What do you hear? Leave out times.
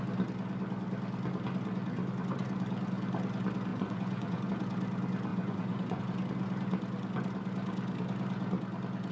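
Heavy engine idling steadily, a deep even hum that holds without change throughout.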